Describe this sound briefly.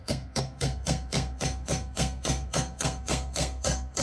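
A hammer taps a steel tool into a seized stainless-steel sump plug to cut a notch in it.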